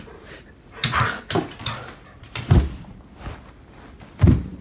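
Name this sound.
dog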